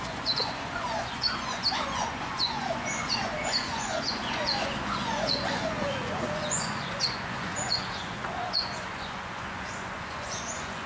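Young puppies, under five weeks old, whimpering and squealing as they play, in short wavering cries that thin out after the first half. Short high chirps keep repeating throughout.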